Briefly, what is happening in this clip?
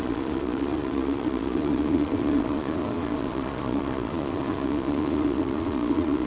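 A steady low mechanical drone, like an engine running, with no breaks or sharp sounds.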